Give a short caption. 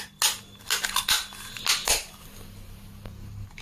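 Handling clicks and clacks of a Gamo PR-725 CO2 air revolver as its sliding polymer grip is closed again after the 12-gram CO2 capsule has been taken out.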